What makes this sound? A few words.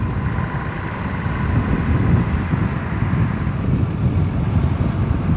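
vehicle engine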